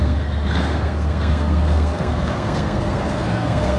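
City street traffic noise, with a low engine rumble that drops away a little over two seconds in.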